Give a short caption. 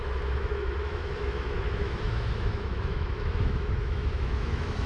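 Steady rush and low rumble of wind on the microphone of a two-wheeler in motion, with a steady hum from the vehicle underneath.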